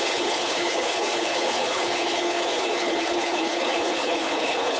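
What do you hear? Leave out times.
O-gauge model trains running on three-rail track: a steady rolling noise of metal wheels on the rails and the trains' motors.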